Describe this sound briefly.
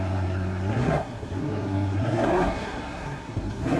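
Audi SQ8's 4.0-litre twin-turbo V8 petrol engine heard from the exhaust.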